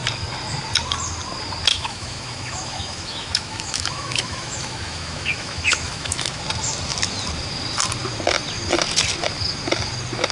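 Close-up eating sounds: a person chewing roasted quail and tearing it apart by hand, with irregular wet clicks and crunches of bone and skin. Insects buzz steadily in the background, and a dull thump comes near the end.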